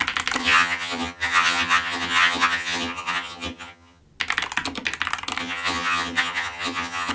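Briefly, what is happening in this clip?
Fast touch-typing on a Geek GK61 61-key mechanical keyboard with Gateron optical switches: a dense run of keystroke clacks with a few brief pauses. A slight rattle comes from the stabilizers and a hint of spring noise from the switches.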